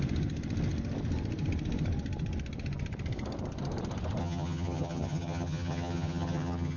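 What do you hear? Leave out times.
A boat engine running steadily at an even, unchanging speed.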